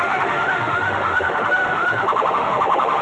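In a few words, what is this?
horn loudspeaker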